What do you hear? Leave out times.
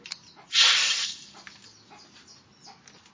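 Whole fish deep-frying in hot oil in a wok.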